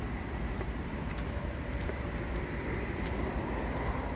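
Steady outdoor city noise: road traffic running with a low rumble, and a few faint clicks.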